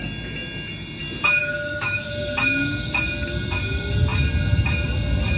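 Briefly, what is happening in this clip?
A VLT light-rail tram passing close by, its electric drive whine slowly rising in pitch as it moves.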